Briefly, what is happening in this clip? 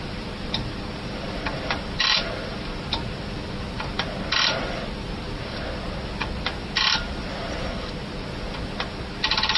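Hand-worked rocking microtome cutting sections.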